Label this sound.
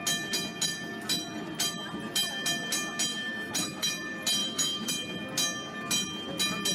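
streetcar bell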